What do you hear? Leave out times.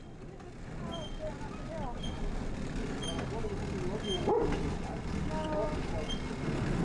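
Indistinct voices of people talking over steady outdoor background noise.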